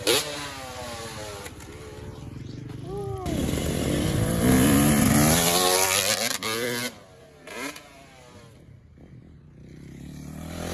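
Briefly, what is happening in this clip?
Motocross bike engines revving and accelerating, with several rising pulls one after another and drops in between as the throttle is rolled off.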